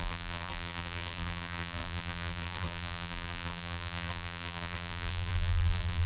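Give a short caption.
Steady heavy rain falling throughout.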